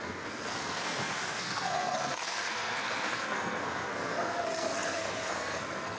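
Ice hockey play in an indoor rink: a steady rush of skates on the ice in the echoing arena, with sharp clacks about two and four and a half seconds in.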